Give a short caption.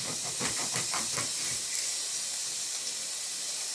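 Knife cutting bitter gourd and greens.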